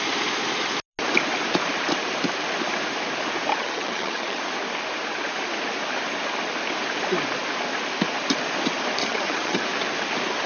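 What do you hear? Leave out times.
A small pick-hoe chopping and scraping into dry soil, with scattered sharp knocks in runs, over a steady rushing background noise.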